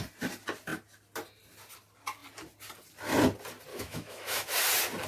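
Cardboard box being opened by hand: a few small clicks as the flap comes free, then cardboard rubbing and scraping as the inner packaging slides out, loudest near the end.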